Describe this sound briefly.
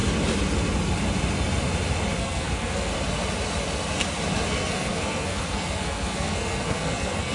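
Steady low rumble and rush of a large pipelay vessel under way as its bow cuts through the sea.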